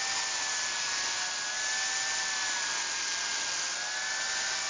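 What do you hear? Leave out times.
Dolmar corded electric chainsaw running continuously while hollowing out a log, its motor whine dipping and recovering in pitch over and over as the chain bites into the wood.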